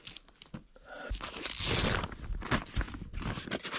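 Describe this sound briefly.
Rustling and crunching from a backpack being handled and gone through.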